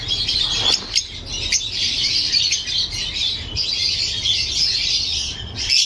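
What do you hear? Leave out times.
A flock of caged lovebirds chirping and chattering without a break, many high, rapid calls overlapping.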